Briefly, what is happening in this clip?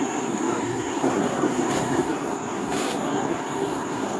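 Steady high-pitched insect drone over a low, steady background rumble, broken by about five brief, sharp sounds.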